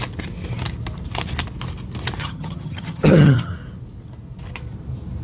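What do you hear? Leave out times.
Wax-paper wrapper of a card pack crinkling and tearing as it is opened by hand, a string of sharp rustles and crackles.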